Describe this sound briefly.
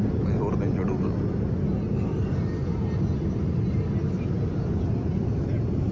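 Steady, deep cabin noise of a Boeing 787 airliner in cruise flight: even engine and airflow rush heard from a passenger seat, with faint voices in the cabin now and then.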